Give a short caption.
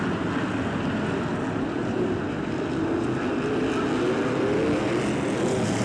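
A pack of BriSCA F1 stock cars racing, several V8 engines revving at once with their pitch rising and falling as the drivers lift off and accelerate through the bend.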